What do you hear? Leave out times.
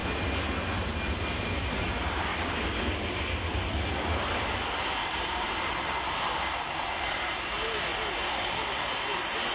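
Jet airliner engine noise.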